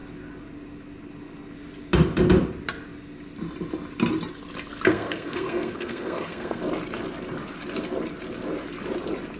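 Red chile sauce frying in a hot pan, sizzling and spattering while it is stirred with a wooden spoon. A couple of sharp clatters of cookware come about two seconds in, where the sizzling starts.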